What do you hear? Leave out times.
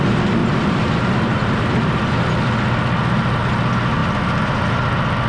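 UTB Universal 650 tractor's diesel engine running steadily under load, driving a PTO-driven Zmaj 223 corn picker as it picks standing corn.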